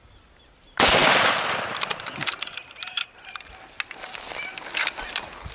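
A single .30-06 bolt-action rifle shot about half a second in, loud, its report fading away over about a second, followed by scattered clicks and rustling.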